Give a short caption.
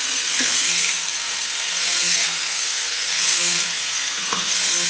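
Dishes being scrubbed by hand at a kitchen sink.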